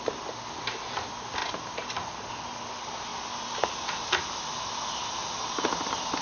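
Steady low hum of background room tone, with a few light ticks and taps from a boot shifting on a motorcycle's rubber-topped foot pegs.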